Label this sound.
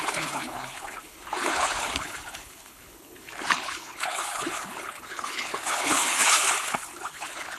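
water splashing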